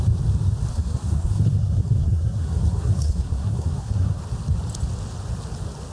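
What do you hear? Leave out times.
Wind buffeting the camera microphone: a loud, gusty low rumble.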